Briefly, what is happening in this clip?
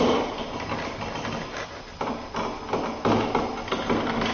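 Handling noise: a few sharp clicks and knocks over faint rustling.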